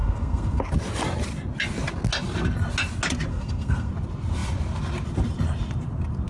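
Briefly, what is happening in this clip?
Handling noise from a phone camera being moved about.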